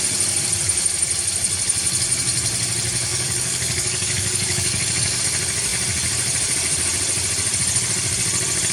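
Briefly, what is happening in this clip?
Handheld electric drill running steadily, its 1/4-inch glass bit grinding a hole through 6 mm glass, with a motor hum under a sharp, high grinding hiss.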